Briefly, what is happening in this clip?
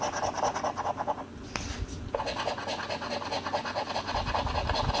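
A £2 coin scratching the coating off a scratchcard in fast, repeated strokes.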